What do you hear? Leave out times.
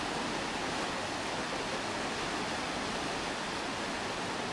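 Whitewater rapids of a slalom course rushing steadily.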